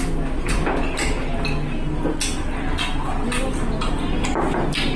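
A person eating close to the microphone: chewing with wet mouth clicks and smacks at irregular intervals, the loudest cluster about four and a half seconds in.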